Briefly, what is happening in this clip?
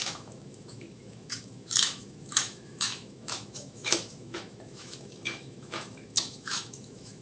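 Close-miked mouth sounds of a person eating fries: irregular wet smacks, bites and chewing.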